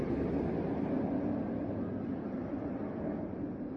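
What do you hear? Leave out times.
Steel inverted roller coaster train running along the track overhead.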